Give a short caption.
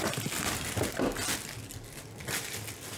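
Foil wrappers of Panini Elite Extra Edition baseball card packs crinkling as the packs are handled and stacked.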